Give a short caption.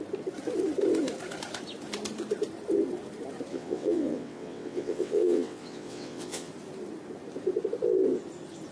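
Pigeons cooing.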